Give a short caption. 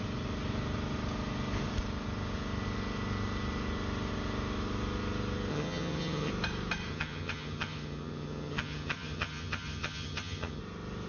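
Hand tools on the drive shaft bolts under a lifted van.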